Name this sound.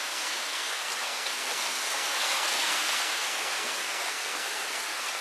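water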